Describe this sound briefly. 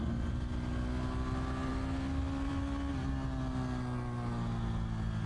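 KTM 390 Duke's single-cylinder engine running under way, its pitch rising and falling with the throttle through the bends.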